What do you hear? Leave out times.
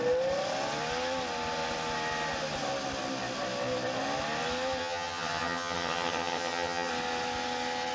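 Snowmobile engine running at a steady pitch.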